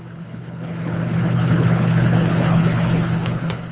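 Laminar flow hood fan running: a steady low hum with an airy rush of air that swells up and fades away again, with a few faint light clicks in the second half.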